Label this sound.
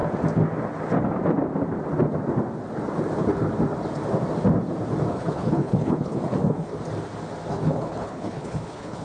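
thunderstorm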